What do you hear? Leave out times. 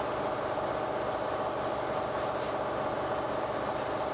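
2011 New Flyer Xcelsior XD40 city bus with a Cummins ISL9 diesel and Allison automatic transmission, heard on board while driving, with a steady high whine over the engine.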